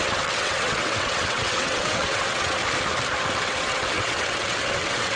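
Motorcycle under way on the open road: steady wind rush over the bike, with the engine running underneath.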